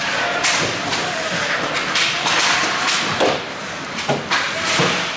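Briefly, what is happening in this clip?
Ice hockey play: skate blades scraping the ice, with repeated sharp knocks and clacks from sticks, the puck and players hitting the boards, and some faint shouting.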